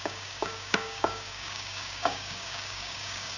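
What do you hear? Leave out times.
Shredded pork ham, onions and sausage sizzling in a frying pan, with a wooden spatula knocking and scraping against the pan as the food is stirred. The knocks come in quick clusters, with pauses between them, over a steady hiss of frying.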